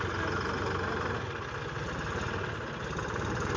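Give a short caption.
Diesel engine of a green John Deere tractor running at low revs with a steady, rapid clatter as it slowly hauls two trailers loaded with sugarcane.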